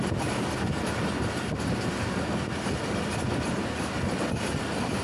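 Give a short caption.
Passenger train in motion, heard from on board: a steady rumble and rattle of the coach's wheels running on the track, with a few sharper clacks.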